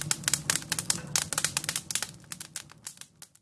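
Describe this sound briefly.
Crackling fireplace sound, a dense run of quick irregular pops and snaps over a low steady hum.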